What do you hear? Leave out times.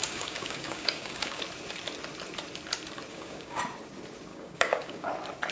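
Red chile sauce being strained through a plastic strainer into a pot of boiling pozole: a steady hiss of the boiling broth.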